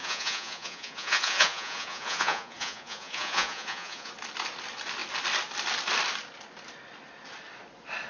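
Plastic bag and bubble-wrap packing being crumpled and pulled apart by hand, a dense, irregular crinkling for about seven seconds, then quieter with one short rustle near the end.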